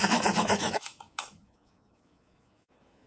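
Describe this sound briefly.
Cooked crab being broken up by hand: sharp cracks and snaps as the shell is broken open, and tearing as the meat is pulled apart.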